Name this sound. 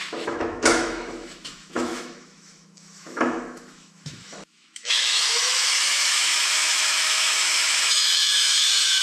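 angle grinder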